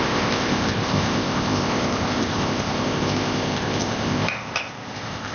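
Hot frying pan of rendered guanciale fat sizzling steadily as the excess fat is poured off into a steel sink. About four seconds in there is a sharp clack and the sizzle stops, leaving a quieter steady background.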